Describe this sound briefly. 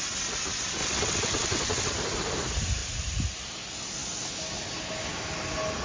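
Steam train sound: a steam locomotive's steady rushing hiss.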